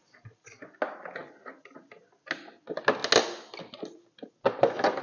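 Honda Biz 110i's plastic headlight cover being worked onto the handlebar by hand: scattered clicks, taps and scraping of plastic against plastic, busiest about three seconds in and again near the end.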